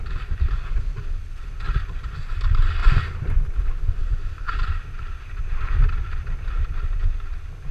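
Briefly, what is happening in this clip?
Wind buffeting the microphone with a steady low rumble.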